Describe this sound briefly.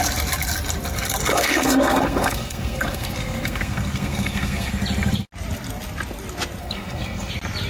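Used engine or gear oil draining from an excavator's drain point in a steady stream, pouring and trickling into oil already in a plastic bucket.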